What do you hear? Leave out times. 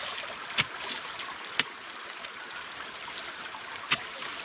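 Shallow stream running over stones, a steady rushing trickle.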